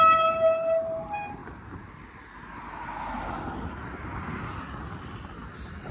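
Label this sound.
horn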